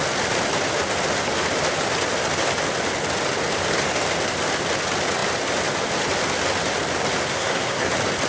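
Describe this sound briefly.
Steady, even rushing of running water, with no distinct rock impacts or other events standing out.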